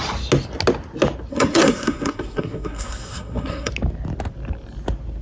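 Hard plastic clicks, knocks and light rattling as stationery and stickers are handled and put into a clear plastic storage drawer. The loudest cluster of knocks comes about one and a half seconds in, followed by a few lighter clicks.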